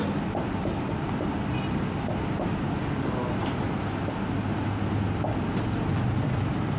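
Marker writing on a whiteboard: short scratches and light taps as lines and letters are drawn.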